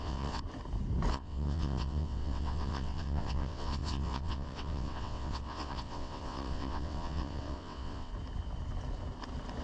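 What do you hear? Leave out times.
Mountain bike riding fast down a dirt forest trail: tyres rolling over dirt and roots, with the bike knocking and rattling over bumps many times, and wind rushing over the camera microphone.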